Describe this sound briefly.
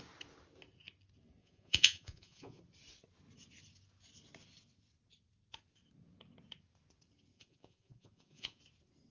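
Hard-plastic parts of a Rode NT1 shock mount and its pop filter being handled and pushed together: scattered clicks, scrapes and rustles.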